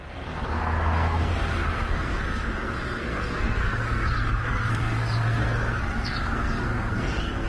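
Outdoor ambience fading in: a steady hiss over a low rumble, with small birds chirping from about five and a half seconds in.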